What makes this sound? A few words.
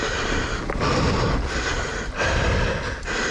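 breathing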